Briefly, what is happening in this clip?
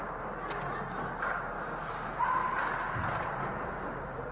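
Ice hockey play close to the goal: skates scraping and cutting on the ice, with sharp knocks of sticks and puck.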